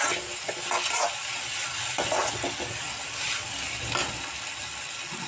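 Mixed vegetables sizzling in a kadhai over a gas flame while a steel spatula stirs them, scraping and knocking against the pan several times, with the sharpest knock about four seconds in.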